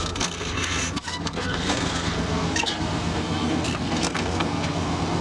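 1992 GMC Z71 pickup's engine idling steadily, with a few sharp clicks and knocks as the truck's door is handled.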